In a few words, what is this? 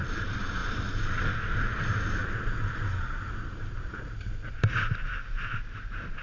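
snowboard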